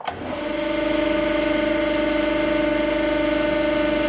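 Hydraulic pump of a 300-ton hydraulic press switching on with a click and building within about a second to a steady hum as the ram advances, not yet under load.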